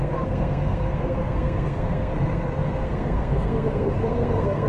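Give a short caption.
Dubai Metro train running steadily, heard from inside the carriage as an even rumble, with faint voices of passengers in the background.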